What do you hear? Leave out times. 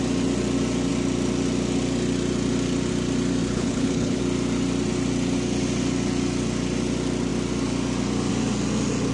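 Modified agarwood wood-grinding machine running steadily with a constant mechanical drone.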